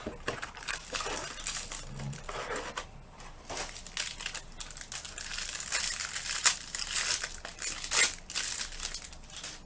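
Baseball-card pack wrapper crinkling and tearing as a pack of 2019 Bowman Chrome cards is ripped open by hand, a run of crackles with a few sharper ones past the middle.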